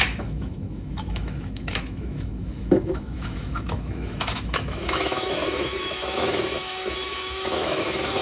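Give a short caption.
A couple of sharp knocks.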